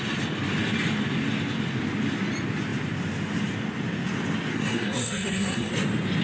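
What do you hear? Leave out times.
Intermodal freight train of double-stack container well cars rolling past: a steady rumble of steel wheels on rail.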